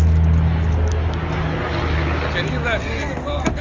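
A motor vehicle's engine running close by, a steady low hum that fades away over the first three seconds.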